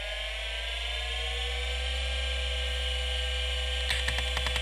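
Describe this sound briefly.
Conner Allegheny CP30104H IDE hard drive spinning with a steady whine.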